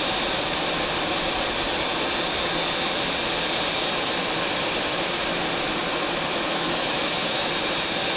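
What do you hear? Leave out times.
Jet engines of a Boeing 777 airliner running at taxi power: a steady whine with a high tone over an even rushing hiss.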